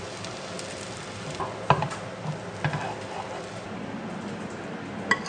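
Rolled egg omelet sizzling gently in a nonstick frying pan: a steady frying hiss with fine crackle. A metal spatula clicks a few times, loudest just before the end.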